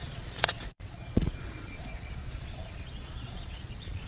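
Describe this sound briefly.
Raw meat sizzling in hot fat in an iron wok.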